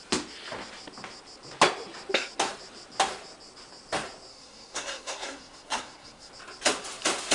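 Irregular sharp knocks and clatter of things being handled at a kitchen counter, a dozen or so with a cluster near the end, over a faint steady high-pitched whine.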